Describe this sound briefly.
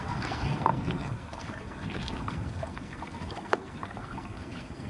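Water splashing and lapping around a paddled kayak on calm sea water: a steady wash with many irregular small splashes and drips from the paddle.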